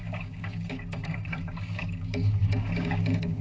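Water splashing and rushing against the hull of a small RC trimaran sailing through chop, heard from on board, with an irregular patter of small splashes over a steady low hum. It grows louder about two seconds in.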